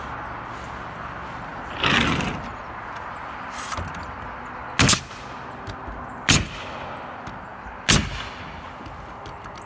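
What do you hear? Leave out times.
Pneumatic nail gun shooting nails through OSB roof sheathing into the rafters.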